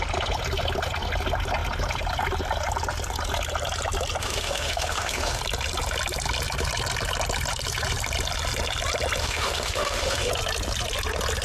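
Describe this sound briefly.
Water running and trickling steadily, starting and stopping suddenly.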